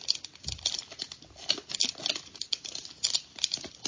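Paper crinkling and rustling in irregular crackles as a folded instruction sheet is handled and unfolded.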